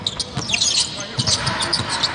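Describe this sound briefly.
Basketball game court sound: a ball bouncing on the hardwood floor and sneakers squeaking as players run.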